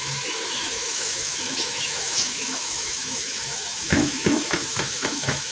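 Steady sizzling hiss as wet, washed split urad dal (mash) is poured into hot oil and masala in an aluminium pressure cooker, with a few short metal knocks in the second half.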